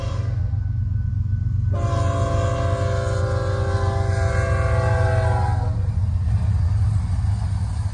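Diesel freight locomotive horn sounding for a grade crossing: a short blast, then a long blast of about four seconds, over the steady low rumble of the approaching train. Wheel and rail noise grows louder near the end as the locomotives reach the crossing.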